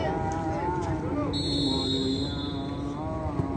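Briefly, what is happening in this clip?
Outdoor football-pitch sound: people calling and shouting across the field, over a steady low engine drone from a vehicle.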